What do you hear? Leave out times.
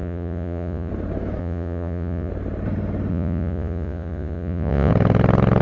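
Honda Africa Twin 1100 DCT's parallel-twin engine running under way.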